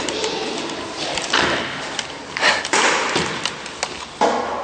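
A handful of irregular knocks and thuds. The loudest comes about one and a half seconds in, and the others come near three seconds and just after four.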